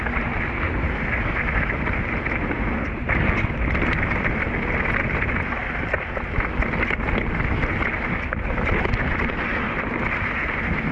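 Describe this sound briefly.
Rushing wind on the microphone and the knobby tyres of a Rocky Mountain Thunderbolt mountain bike rolling fast over a dry dirt trail, a steady rough noise during a downhill run.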